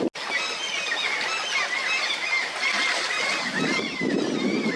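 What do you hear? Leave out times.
Common merganser ducklings giving faint, high peeping calls, many short rising-and-falling peeps in quick succession, over a low sloshing of water.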